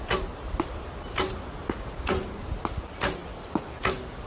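Archery bow shooting: a quick series of sharp snaps and thuds from bowstring releases and arrows striking the target, about two a second.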